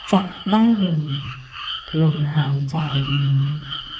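A chorus of frogs calling: a high, pulsing trill that runs on without a break under a woman's slow, calm speech.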